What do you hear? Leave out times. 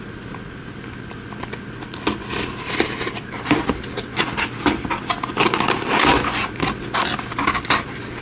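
A small cardboard box being opened with a craft knife: scattered scrapes and clicks.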